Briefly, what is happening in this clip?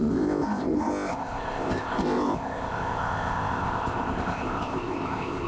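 Yamaha YZ250 two-stroke dirt bike engine running under throttle while riding, its revs rising and falling.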